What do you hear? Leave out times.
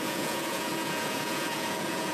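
Bandsaw running and cutting a curve through a wide wooden panel.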